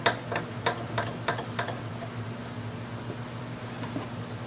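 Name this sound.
machine vise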